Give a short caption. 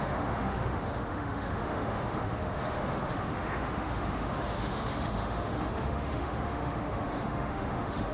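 Steady background rumble of traffic, with faint high chirps and a few short rapid trills of small songbirds scattered through.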